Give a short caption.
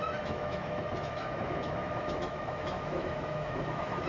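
Kintetsu 1021 series electric train running, heard from inside the car: steady running noise with wheels clicking over rail joints.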